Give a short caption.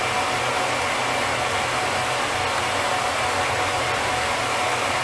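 Steady, even hiss with no distinct events: the recording's background noise.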